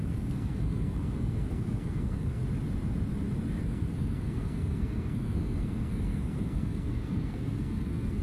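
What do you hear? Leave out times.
Jet airliner cabin noise heard from a window seat during the descent to landing: engines and airflow make a steady, unbroken low rumble.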